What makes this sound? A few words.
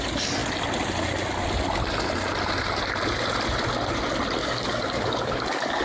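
water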